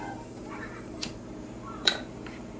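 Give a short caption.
A few short, sharp clicks.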